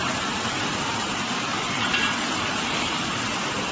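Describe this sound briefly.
Steady machinery noise of a steel coil processing line running, with steel strip unwinding off a hydraulic decoiler and feeding through a roller leveler.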